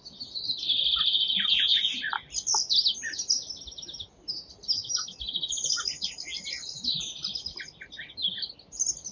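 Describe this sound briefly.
Small songbirds singing: a busy run of high chirps and trills, phrase after phrase, with short gaps between.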